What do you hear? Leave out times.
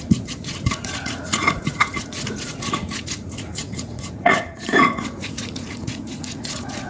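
A stone pestle (ulekan) grinding and knocking on a stone mortar (cobek), crushing shallots, garlic, chillies and dried shrimp into a spice paste: a run of short scrapes and knocks.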